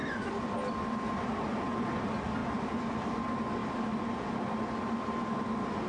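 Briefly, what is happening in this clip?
Tobu 20050 series electric train running, heard aboard motor car MoHa 23854. The GTO-thyristor VVVF inverter and traction motors give thin steady tones over the constant rumble of wheels on rail.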